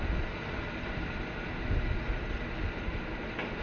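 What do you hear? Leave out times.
Cable car rolling along its street track, over the steady hum of the cable running in the slot beneath the street.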